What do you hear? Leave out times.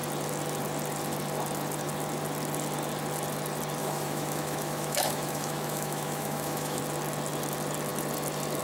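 Steady running of aquarium equipment: a pump humming and water moving.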